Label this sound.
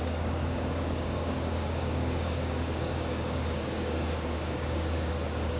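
truck engine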